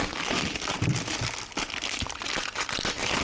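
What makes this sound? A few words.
card pack wrapper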